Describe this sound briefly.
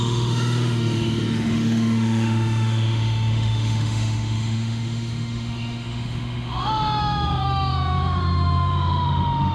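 Fire truck engines running.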